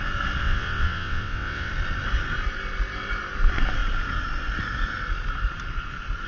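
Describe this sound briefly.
Motorcycle engine heard from the rider's seat on a dirt track, the throttle opened and closed in repeated swells of rising and falling pitch.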